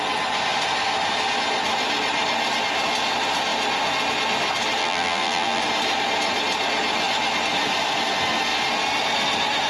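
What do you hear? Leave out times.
Electric drain snake (power auger) running steadily to clear a clogged kitchen sink drain. It makes a continuous motor sound whose pitch wavers slightly without stopping.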